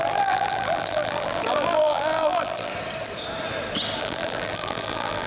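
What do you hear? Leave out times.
Basketball game on a hardwood gym floor: a ball bouncing and dribbling with many short knocks, under overlapping voices of players and onlookers that echo in the large hall.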